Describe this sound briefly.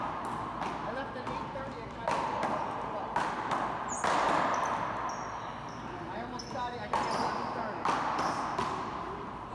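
Paddleball rally.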